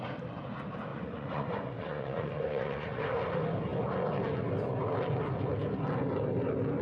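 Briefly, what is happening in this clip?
An aircraft flying over.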